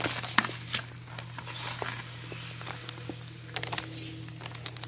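Granulated sugar poured from its bag into hot water in a plastic 5-gallon bucket: a hissing, crackling patter of falling sugar and rustles of the bag, densest in the first second. A steady low hum runs underneath.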